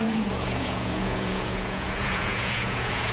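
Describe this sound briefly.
Car engine held at high revs during a burnout, the revs repeatedly dipping and climbing back, with the hiss of spinning tires.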